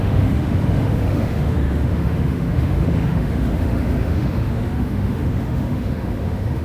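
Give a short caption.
Steady low outdoor rumble with no distinct events, easing slightly in level over the stretch.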